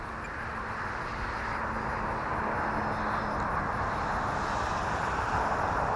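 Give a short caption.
Electric ducted-fan RC jet (Viper 70 mm fan on a 6S battery) in flight: a steady rushing fan noise.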